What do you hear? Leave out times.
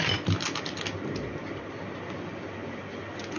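Scissors cutting a mobile charger's thin wires.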